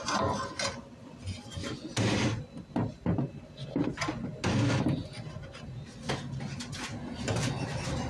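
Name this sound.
cup sealer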